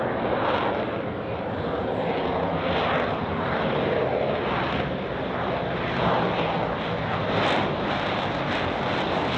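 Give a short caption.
F-35B Lightning II's single Pratt & Whitney F135 turbofan roaring in a display flypast.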